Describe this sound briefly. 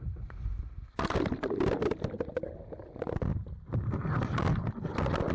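Camera handling noise: fingers and fabric rubbing and knocking right on the small camera's microphone in loud, irregular rustles and thumps.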